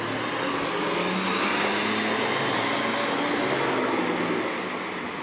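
Lamborghini Aventador's V12 engine running as the car drives along the street and away, its exhaust note building through the middle and easing off near the end.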